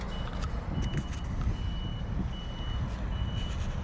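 A truck's reversing alarm beeping steadily, just over one beep a second, each beep a single high tone, over the low rumble of the truck's engine.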